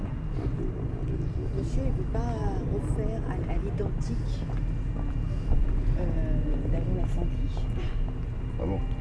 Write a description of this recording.
On the Maintenon station platform, my brother Nicolas will catch his train to Paris. This is an early quiet morning on the platform, with a lot of workers commuting to Paris.